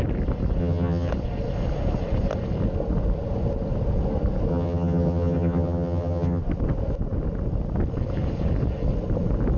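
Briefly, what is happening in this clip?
Wind rushing over the microphone of a handlebar-mounted camera on a road bike at racing speed, over a steady low rumble of tyres on asphalt.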